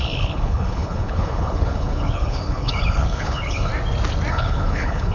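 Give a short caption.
Wild birds singing and calling in a spring forest.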